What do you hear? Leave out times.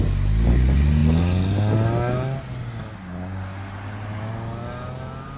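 Honda Civic Type R's four-cylinder engine through an unsilenced exhaust, accelerating hard away.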